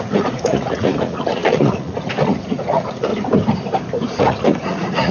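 Ambient sound on a small fishing boat: irregular light knocks and clicks over a steady wash of sea and wind.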